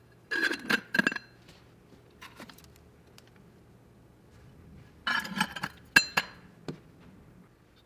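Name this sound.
electric motor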